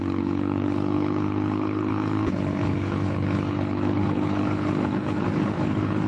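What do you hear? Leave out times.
Royal Enfield Hunter 350's 349 cc single-cylinder air-cooled engine, running through an aftermarket megaphone exhaust while the bike cruises.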